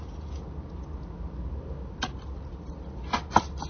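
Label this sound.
laptop cover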